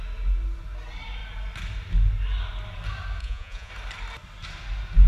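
Indoor volleyball being played in a gym: several sharp slaps of hands on the ball and thuds, with players' voices calling out, and a heavier low thump near the end.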